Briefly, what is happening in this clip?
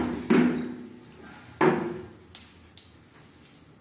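Steel kitchen utensils clattering.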